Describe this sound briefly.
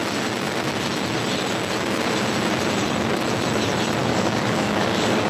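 Rocket engine noise from a Delta IV Heavy's three RS-68 engines during ascent, all three at full thrust: a steady rushing rumble that grows gradually louder.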